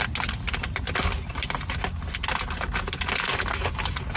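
Mochi snack packaging being opened and handled: irregular crinkles and clicks, with two sharper snaps, one about a second in and one past three seconds in.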